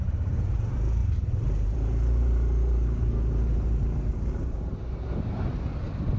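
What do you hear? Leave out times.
Motorcycle engine running at low speed, with a heavy low rumble of wind on the microphone.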